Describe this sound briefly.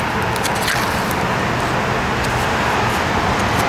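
Thick collaged pages of a hand-made art journal being handled and turned: stiff paper rustling.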